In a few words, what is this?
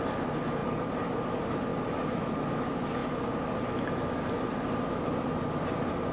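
cricket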